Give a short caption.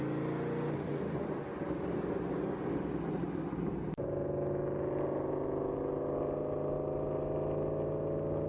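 Car engine pulling up through the gears in a series of rising revs, heard from inside a Ford Mustang's cabin.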